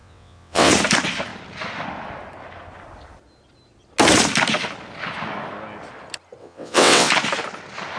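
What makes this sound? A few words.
rifle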